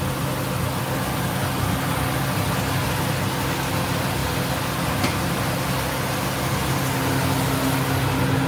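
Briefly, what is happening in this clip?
Steady whirring hum and hiss of a kitchen fan running while food cooks in a frying pan on the stove.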